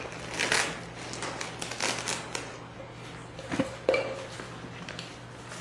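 Papers rustling and being shuffled, with a couple of sharp knocks about three and a half seconds in, over a steady low hum.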